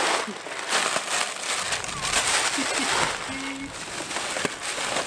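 Plastic packaging and bubble wrap rustling and crinkling in uneven surges as it is pulled out of a hard case.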